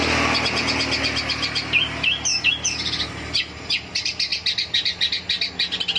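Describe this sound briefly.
Long-tailed shrike (cendet) singing without let-up: rapid runs of sharp, repeated high notes and chatters, broken by short pauses and packed with mimicked phrases of other birds.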